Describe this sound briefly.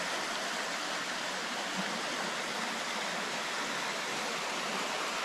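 Steady, unbroken rush of flowing water.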